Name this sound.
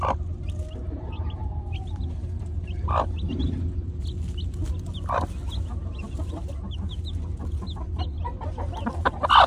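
chickens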